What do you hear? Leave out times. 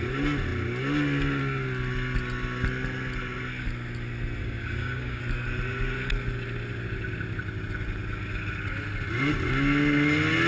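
Arctic Cat snowmobile engine running at a fairly steady pitch.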